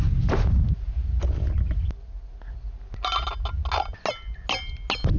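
Metal camp cookware clinking as a pot and lid are handled: several sharp clinks, some ringing briefly, in the second half. Wind rumbles on the microphone at the start and again near the end.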